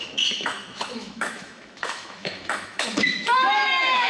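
Table tennis rally: the ball clicks off the rackets and bounces on the table, about eight sharp hits in quick succession. About three seconds in it ends with a shout, and applause starts.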